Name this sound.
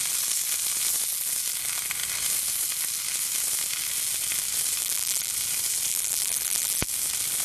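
frying food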